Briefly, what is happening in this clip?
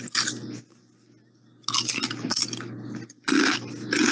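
Potato chips being crunched and chewed close to a microphone.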